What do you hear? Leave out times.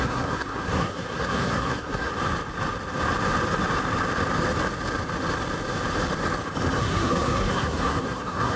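Steady road and engine noise of a vehicle driving at highway speed, heard from inside the cabin.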